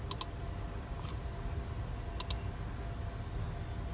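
Computer mouse button clicking: two quick double clicks about two seconds apart, over a faint low hum.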